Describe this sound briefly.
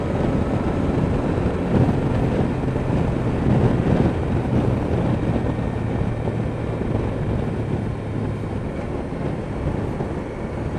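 Honda Deauville NT650V's V-twin engine riding along.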